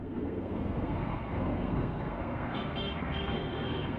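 Wind and road noise from a moving motorcycle, with its engine running and light street traffic around it. A short high-pitched tone sounds about three seconds in.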